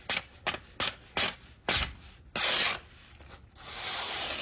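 A run of sharp clicks about three a second, then the thin blade of a TRM Atom folding knife slicing through a sheet of paper: a short hiss about two and a half seconds in, then a longer, even hiss from about four seconds in. The cut sounds beautiful and consistent, the sign of a clean, sharp edge.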